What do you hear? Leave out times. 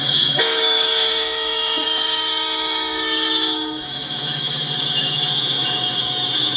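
Canadian Pacific diesel locomotive sounding its multi-note air horn in the grade-crossing pattern: two long blasts, a short one.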